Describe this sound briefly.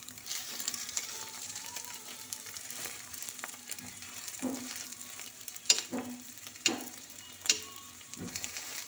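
Egg-coated bread slices sizzling in oil on a flat iron pan (tawa), with a steel spatula scraping and pressing against the pan.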